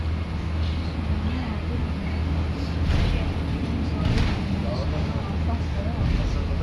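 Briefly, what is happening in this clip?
Underfloor diesel engine of a Class 142 Pacer railbus heard from inside the carriage.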